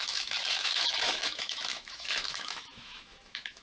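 The wrapper of a 2020 Panini Prizm football card pack crinkling and tearing as it is pulled open by hand. It is loudest in the first second or so and dies away by about three seconds in, followed by a couple of small clicks.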